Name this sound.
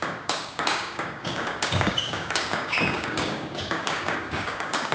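table tennis ball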